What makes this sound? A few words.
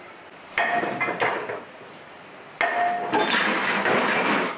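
sledgehammer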